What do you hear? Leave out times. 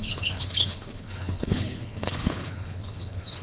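A brood of domestic chicken chicks peeping: many short, high, falling chirps that come in bunches with brief pauses. A steady low hum runs underneath.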